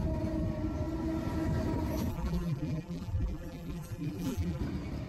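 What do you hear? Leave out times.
NSW TrainLink Intercity V set, a stainless-steel double-deck electric train, passing through the station without stopping.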